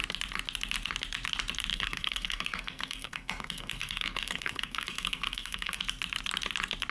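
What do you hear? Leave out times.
Continuous fast typing on a TKD Cycle7 mechanical keyboard built with hand-lubed Gateron Cream Soda linear switches, a carbon fibre plate, case foam and GMK Grand Prix keycaps: a dense stream of keystroke clacks, broken by a few short pauses.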